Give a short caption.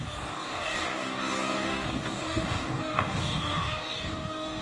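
Align T-Rex 700 DFC electric RC helicopter in flight: steady whine of its motor and main rotor, with the pitch dipping and recovering briefly several times through the manoeuvres.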